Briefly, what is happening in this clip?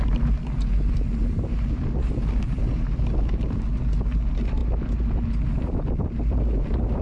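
Loud, steady rushing noise with wind buffeting the microphone over a continuous low rumble.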